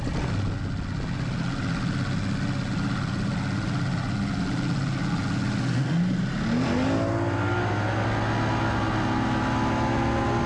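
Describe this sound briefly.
Mercury Optimax 200 HP two-stroke V6 outboard driving a bass boat, with wind and water rush.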